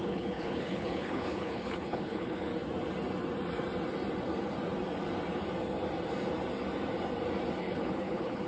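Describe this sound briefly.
Hand-held propane torch burning steadily as it heats a nail.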